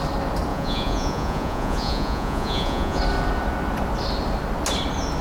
Offenbach am Main, Germany - Busy morning
Hessen, Deutschland, April 2013